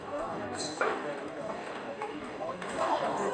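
Table tennis rally: the celluloid ball clicking off the paddles and the table in quick, irregular strokes, with short high squeaks about half a second in and near the end, over chatter in a large hall.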